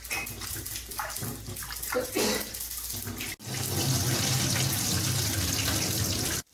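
Soaked raw rice being swished and rubbed by hand in water in a steel vessel, with irregular splashing. After a sudden break, a steady stream of cloudy wash water pours off the rice into the sink, then stops abruptly.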